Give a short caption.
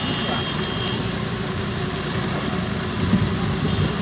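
Diesel tractor engine running steadily as its front dozer blade pushes earth and gravel.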